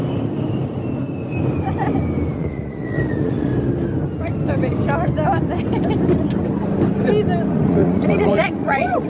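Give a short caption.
Test Track ride vehicle running at speed, with a steady rumble and wind rushing past the microphone.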